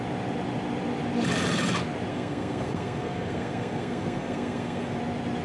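Industrial sewing machine running a short burst of stitches, about half a second long, roughly one and a half seconds in, over a steady background hum. A faint click follows about a second later.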